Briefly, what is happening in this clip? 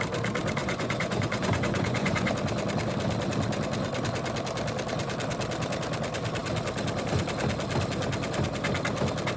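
Sewing-and-embroidery machine, driven by its foot pedal, stitching steadily at speed, running the outline stitch all the way around an in-the-hoop stuffed monkey.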